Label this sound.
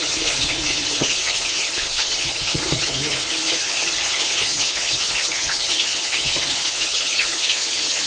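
frying food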